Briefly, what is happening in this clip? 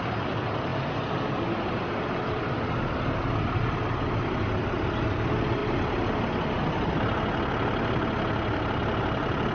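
Engine of a truck-mounted boom lift running steadily.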